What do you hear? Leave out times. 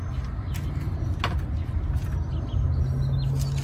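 Outdoor background.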